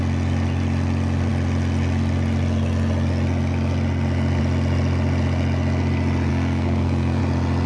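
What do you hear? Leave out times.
Oliver 1655 tractor's six-cylinder diesel engine running at a steady, unchanging speed under load as it pulls a cultimulcher, heard from the tractor seat.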